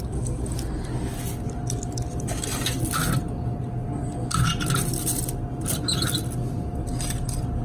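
Aluminium foil crinkling under a hand as a toy car is set down on a foil-covered surface, in about four short rustling bursts.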